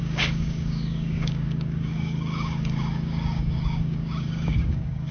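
A steady low motor hum, like an engine running at a constant speed nearby. About half a second in comes the quick swish of a spinning rod being cast, followed by a faint falling hiss.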